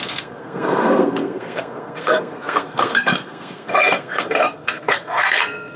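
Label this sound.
fishing reel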